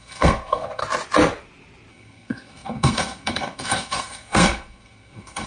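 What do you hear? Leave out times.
A cat gnawing and tearing the edge of a corrugated cardboard box: irregular crunching clicks in clusters, with short pauses.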